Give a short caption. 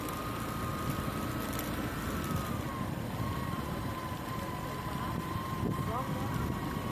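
Low, continuous rumble of a moving vehicle's engine and road noise.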